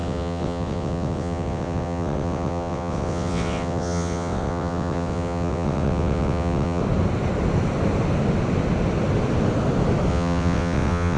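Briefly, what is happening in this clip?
Heavy sea surf breaking on a sand beach: a steady, continuous wash of waves.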